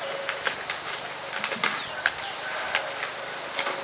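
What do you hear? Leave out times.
Insects chirring in a steady high drone, over scattered sharp snaps and rustles of leafy greens being picked by hand.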